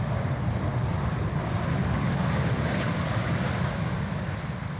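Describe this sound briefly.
Boeing 737-800 touching down and rolling out.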